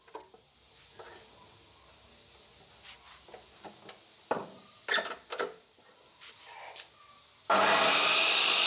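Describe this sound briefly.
A metal tube is knocked and clicked into place in the vise of a Maktec abrasive cut-off saw.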